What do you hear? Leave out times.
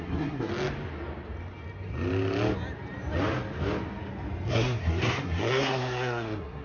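Whiplash monster truck's supercharged V8 engine revving hard in repeated bursts, its pitch rising and falling as it drives and jumps through a freestyle run.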